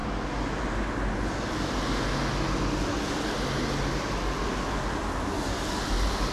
berlin: ziegrastraße - A100 - bauabschnitt 16 / federal motorway 100 - construction section 16: treatment company to manage secondary raw materials
excavator with clamshell attachment sorting scrap
the motorway will pass the east side of this territory
the federal motorway 100 connects now the districts berlin mitte, charlottenburg-wilmersdorf, tempelhof-schöneberg and neukölln. the new section 16 shall link interchange neukölln with treptow and later with friedrichshain (section 17). the widening began in 2013 (originally planned for 2011) and shall be finished in 2017.
january 2014